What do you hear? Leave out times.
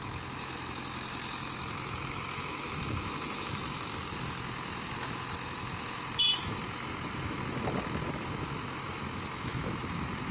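JCB 3DX backhoe loader's diesel engine running steadily while the backhoe digs and shifts soil.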